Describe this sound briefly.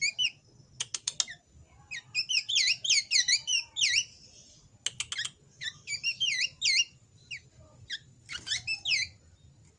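Young caged drongo singing: bursts of quick, bright chirping and whistled phrases separated by short pauses, with sharp clicks between some phrases.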